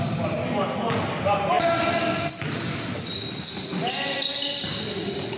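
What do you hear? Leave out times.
Basketball game in a gym: a ball repeatedly dribbled and bouncing on the hardwood floor, mixed with players' indistinct shouts and calls, all echoing in the large hall.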